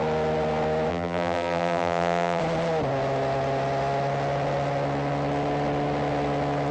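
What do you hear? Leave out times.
Benelli TNT 125 single-cylinder motorcycle engine and exhaust running under way, heard from onboard. The engine note holds steady.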